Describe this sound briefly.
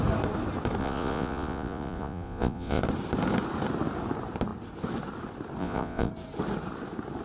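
Scattered sharp firework bangs and firecracker pops at irregular intervals, some in quick clusters, over faint background voices.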